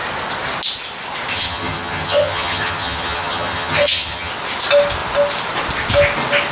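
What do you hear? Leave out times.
Steady rain storm: a constant hiss of falling rain with single drops ticking sharply.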